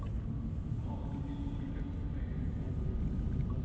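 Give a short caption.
Steady low road and engine rumble inside a moving Mercedes-Benz car's cabin, with voices talking at intervals over it.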